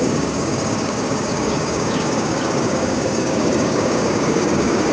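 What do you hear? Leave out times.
Steady outdoor ambience: a low rumble of distant road traffic with a faint high insect drone over it.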